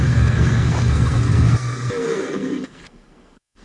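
Benchtop drill press running as it drills a hole in a small brass support bar; the motor's hum and the cutting noise stop about three seconds in.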